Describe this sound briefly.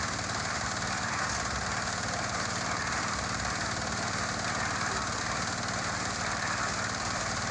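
Portable concrete mixer running steadily on its small engine, the drum turning and churning wet concrete as it is tipped to pour the batch out.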